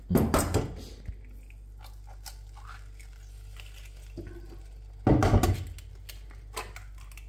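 Kitchen dishes and utensils clattering and clinking at the stove: a short burst of clatter about half a second in and a louder one near five and a half seconds in, with scattered faint clinks between.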